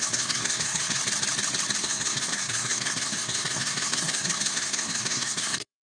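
Chinese V2 flame-licker (vacuum) engine running with both cylinders firing, a rapid, even popping rhythm, freshly tuned by a cam adjustment. It cuts off suddenly near the end.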